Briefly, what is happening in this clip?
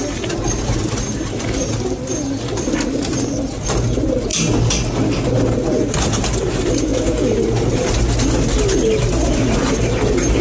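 A flock of Giribaz pigeons cooing in their loft: many coos overlap into a continuous, steady murmur.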